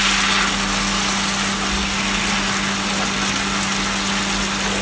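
Onion-and-tomato curry sauce sizzling and simmering steadily in a frying pan on a gas hob, just thinned with boiled kettle water. The sizzle is a little brighter at first, then settles to an even hiss over a faint low hum.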